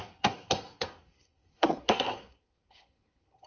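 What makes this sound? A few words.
angle grinder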